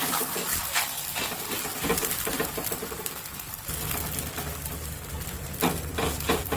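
Oil sizzling on a hot tava under a thin stuffed uppittu flatbread. A few clicks and scrapes of a steel spatula come near the end.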